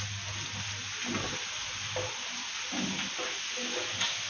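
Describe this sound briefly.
Ground masala paste and onions sizzling in hot oil in a non-stick pan while a spatula stirs and scrapes them around in repeated strokes, the masala being sautéed into the onions.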